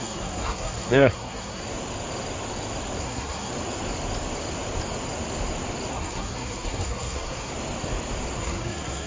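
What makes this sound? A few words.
wind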